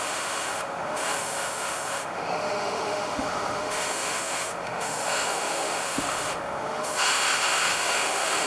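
Gravity-feed airbrush spraying paint in bursts: a loud hiss of air that breaks off and resumes about four times as the trigger is let go and pressed again, over a steady low hum.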